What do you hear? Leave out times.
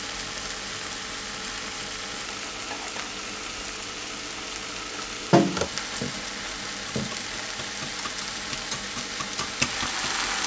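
Tomato slices frying in olive oil in a pan.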